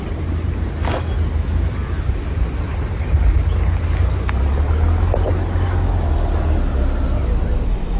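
Open-air ambience: a steady low rumble of wind on the microphone with faint high chirping scattered through it, and one sharp click about five seconds in.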